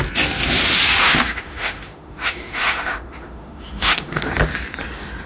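Cardboard packing being handled: a long rustling scrape near the start, then softer scraping with several light knocks.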